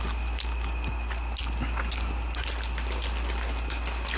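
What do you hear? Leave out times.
Close-miked chewing of fried chicken nuggets: irregular crunches and wet mouth clicks, with some handling of paper wrappers, over a steady low hum.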